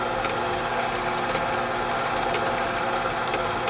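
Drill press running with no load, a steady motor and spindle hum, while the center drill turns above the workpiece.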